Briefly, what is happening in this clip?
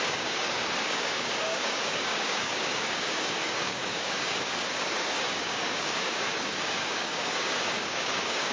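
Tvinde waterfall's water crashing down a tall stepped rock face, a loud, steady rush of falling water with no let-up.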